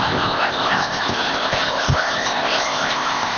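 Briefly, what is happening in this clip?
Studio audience laughing, a steady wash of crowd laughter.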